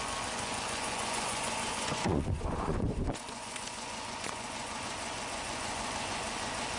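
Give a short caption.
Subaru Impreza WRX STI Version IV's turbocharged flat-four idling steadily.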